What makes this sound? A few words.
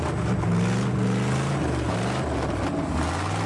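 truck engine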